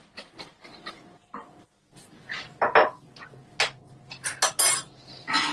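Chef's knife chopping fresh herbs on a wooden cutting board: a quick run of light, even taps at about five a second. From about one and a half seconds in come louder, irregular knocks and clinks of kitchen work.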